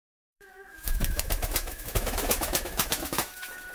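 Tumbler pigeon beating its wings: a rapid run of wing claps, about eight a second, starting about a second in and stopping near the end.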